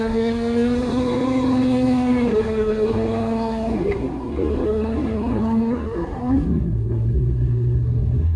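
Kawasaki ZX-10R inline-four engine held at high revs. Its note dips briefly about halfway through and climbs back, then drops off sharply near the end to a lower, steady note.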